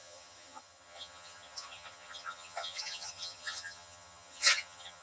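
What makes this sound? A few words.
water splashing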